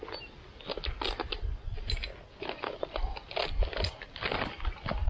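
Irregular crunching and crinkling of a nylon recovery-gear bag being handled, a quick run of small rustles and clicks.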